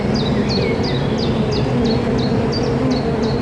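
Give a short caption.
Honeybees buzzing at a hive entrance, a steady hum of many wingbeats that swells a little as bees fly in and out.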